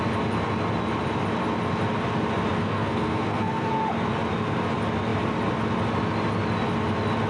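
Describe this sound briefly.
Sand barge's unloading machinery running steadily.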